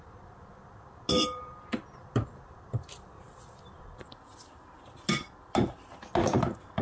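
Scattered sharp clinks and knocks of kitchenware being handled. The loudest comes about a second in and has a short metallic ring; a quick run of knocks follows from about four and a half to six and a half seconds in.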